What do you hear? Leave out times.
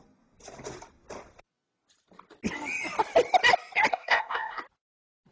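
A cat meowing in a quick string of short, rising and falling calls.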